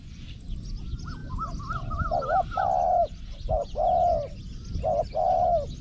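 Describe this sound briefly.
Spotted dove cooing over and over in short phrases of two or three coos.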